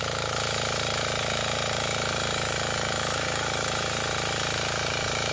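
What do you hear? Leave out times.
Back rotary power tiller's small engine running steadily at working speed as its rear rotary tines churn through the soil, a fast, even hammering drone with no break.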